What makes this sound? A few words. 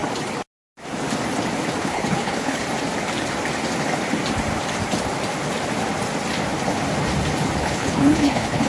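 rain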